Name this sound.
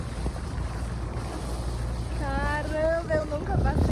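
motorboat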